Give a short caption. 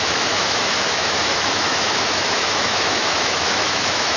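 Waterfall pouring onto rock: a steady, bright rush of falling water with little low rumble and no change in level.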